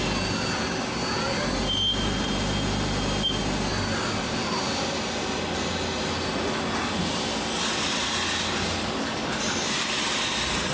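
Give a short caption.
Steady machinery hum of a machine shop.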